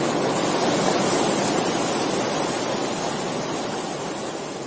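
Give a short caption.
White water of a rocky waterfall stream rushing over boulders.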